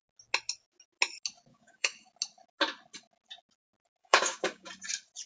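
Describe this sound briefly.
Steel box-section parts handled on a rubber-matted workbench.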